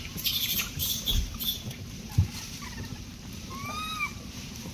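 Dry leaf litter rustling and small crackling sounds of monkeys feeding on mangoes, with a soft knock about two and a half seconds in. A few brief arched chirps can be heard about two seconds and four seconds in.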